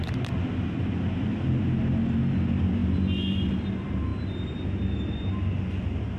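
Steady low engine rumble of road traffic.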